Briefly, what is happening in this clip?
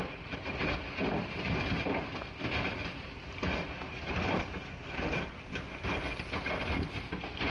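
Hotpoint NSWR843C front-loading washing machine tumbling a load mid-wash: wet laundry sloshing and dropping in the turning drum.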